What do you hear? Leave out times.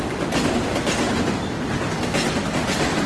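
Freight train cars rolling directly over a microphone lying between the rails: steel wheels running on the track with steady metallic ringing tones.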